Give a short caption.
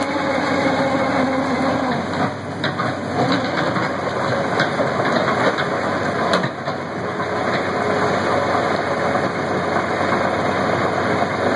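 Komatsu PC75UU-2 mini excavator's diesel engine running as the machine digs and moves, with scattered clanks.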